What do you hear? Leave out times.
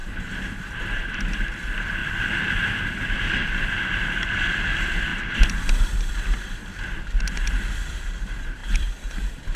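Skis hissing and scraping over snow on a downhill run, swelling and fading with each turn, over a low rumble of wind on the camera's microphone.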